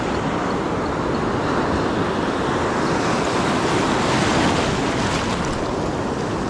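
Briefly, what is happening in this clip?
Ocean surf breaking and washing up the beach, a steady rush of water with wind buffeting the microphone.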